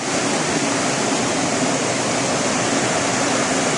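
Small waterfall splashing down a rock face into a rocky stream, a steady rushing of water.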